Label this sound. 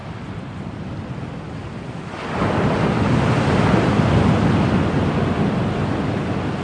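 background noise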